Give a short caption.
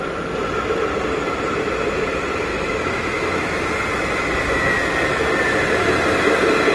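Alstom Citadis 402 Luas tram approaching and running past on its rails.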